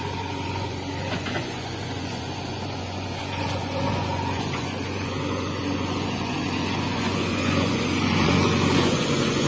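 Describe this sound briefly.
JCB 3DX backhoe loader's diesel engine running steadily, with a few sharp knocks as it works through cut brush.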